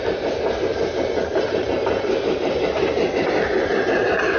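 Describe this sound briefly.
PIKO G-scale model steam tank locomotive and passenger coaches rolling past on the track: a steady rumble of wheels and drive gearing with light clicks over the rail joints.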